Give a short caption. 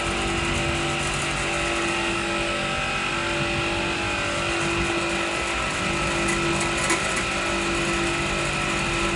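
Clarke 'Shhh' low-noise air compressor running steadily, a continuous motor and pump hum with a few steady tones.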